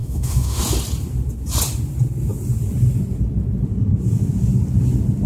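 Sheer window curtain rustling as it is brushed aside, in two short swishes about one and two seconds in, over a steady low hum.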